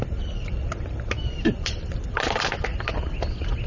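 Bicycle in motion: a steady low rumble with scattered clicks and rattles, and a short burst of louder clicking about two and a half seconds in.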